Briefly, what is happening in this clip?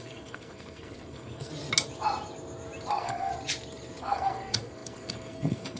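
Chickens clucking a few times in the background, with several sharp clicks from a screwdriver and fittings being handled inside a wooden incubator box, over a steady faint hum.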